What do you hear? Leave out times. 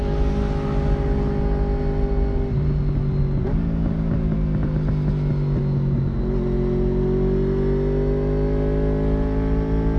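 Honda VFR750F RC36's 748 cc 90-degree V4 engine heard from the rider's seat while riding. The engine pitch climbs steadily under throttle and drops sharply at gear changes.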